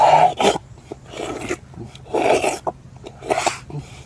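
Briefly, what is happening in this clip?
A person lapping water from a stainless steel dog bowl with his tongue.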